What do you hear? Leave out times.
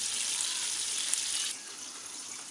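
Hot oil sizzling steadily around flour-coated chicken wings deep-frying in a pan.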